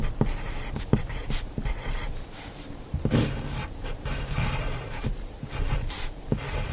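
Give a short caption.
Pencil writing on paper, close-miked: a quick run of scratchy strokes forming handwritten characters, with brief pauses between them.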